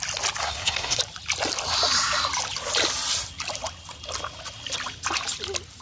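Shallow muddy water splashing and trickling as feet wade and hands scoop through it, a run of small irregular splashes with one sharper, louder hit about a second in.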